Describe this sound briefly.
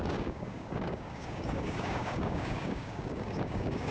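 Steady rumble of a moving vehicle, with wind on the microphone.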